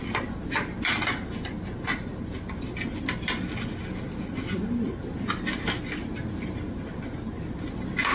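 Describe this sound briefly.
Thin metal frame poles of a four-tier mini greenhouse clinking and knocking as they are handled and fitted together. The sharp clicks are scattered and irregular.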